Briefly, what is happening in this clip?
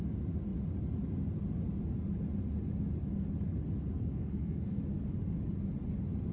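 Inside the cabin of a Boeing 767-400ER at takeoff thrust: a steady, loud low roar from its GE CF6-80C2 turbofans with runway rumble, through the takeoff roll and lift-off.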